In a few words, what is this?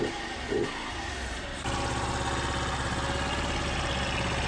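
motorcycle engine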